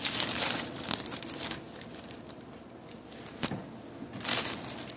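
Plastic bubble wrap crinkling and rustling as a cat treads on it and gets tangled in it. The sound comes in uneven bursts: a long one over the first couple of seconds, then two shorter ones later.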